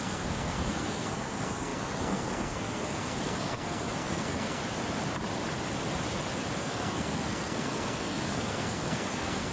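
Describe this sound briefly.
Whitewater rapids rushing steadily, heard close up from a kayak running through the churning water.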